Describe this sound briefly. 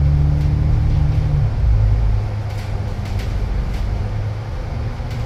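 Alexander Dennis Enviro500 double-decker bus heard from inside its upper deck.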